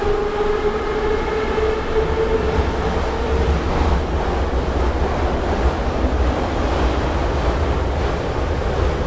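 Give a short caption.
Metro train running, heard from inside the passenger car.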